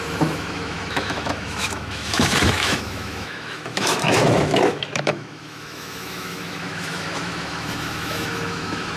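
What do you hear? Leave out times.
A car's boot lid being opened and the plastic headlight units loaded in. There is a handful of sharp clunks and knocks of the lid and housings.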